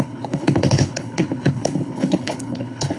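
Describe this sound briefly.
A spoon stirring thick yogurt in a ceramic dish, clicking and scraping against the bowl in quick runs, loudest in two flurries.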